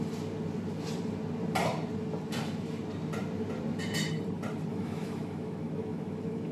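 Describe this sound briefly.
Metal pots and utensils clinking and clanking now and then, about half a dozen separate knocks, over a steady low hum from the kitchen.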